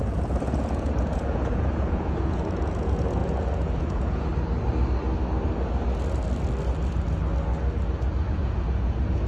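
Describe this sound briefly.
Steady deep rumble of a large container ship's engines as it passes close by.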